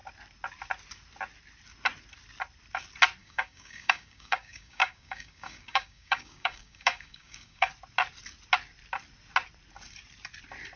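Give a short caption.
Water buffalo tearing grass as they graze.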